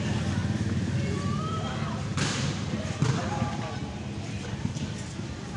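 A volleyball being struck by hand during a rally: two sharp smacks less than a second apart near the middle, over a steady murmur of voices from the court and onlookers.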